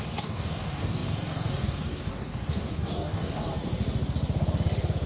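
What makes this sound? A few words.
bird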